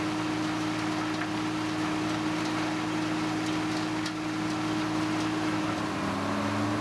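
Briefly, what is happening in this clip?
Schlüter Super 1250 V tractor engine running a PTO-driven Heizohack wood chipper.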